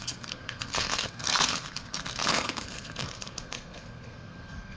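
Foil wrapper of a football trading-card pack crinkling and tearing as it is opened, in three short rustles about a half, one and two seconds in, with light clicks of cards being handled.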